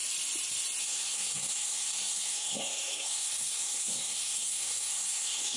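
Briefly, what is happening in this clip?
Electric hand drill running with a steady high whine, drilling into the metal of a starter motor's carbon brush holder to cut away its grounded part.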